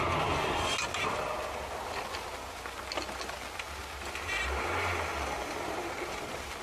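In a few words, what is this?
car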